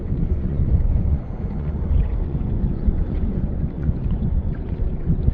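Wind rumbling and buffeting on an action camera's microphone as a kayak moves over choppy water, with faint small splashes of water lapping at the hull.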